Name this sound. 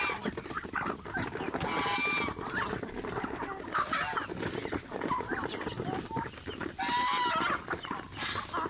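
goose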